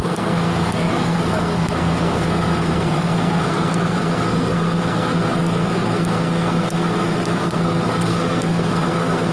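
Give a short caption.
A steady engine hum at idle, with street noise.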